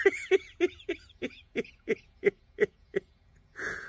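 A man laughing in a run of short, evenly spaced 'heh' pulses, about three to four a second, then a quick breath near the end.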